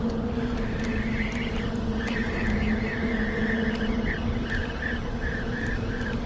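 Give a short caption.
A steady, low mechanical hum, like a motor running at constant speed, over a low rumble of wind on the microphone.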